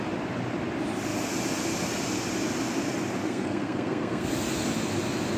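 Slow, deliberate breaths drawn through one nostril, the other pinched shut, in pranayama nostril breathing. A long airy hiss swells in about a second in and lasts a couple of seconds, then another starts near the end, over a steady low hum.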